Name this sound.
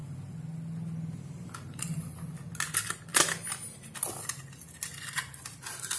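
medicine packaging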